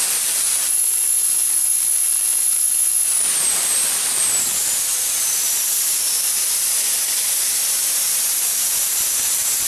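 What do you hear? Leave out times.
Homemade jet engine running loud and steady with its afterburner unlit: a rushing exhaust noise with a high turbine whine.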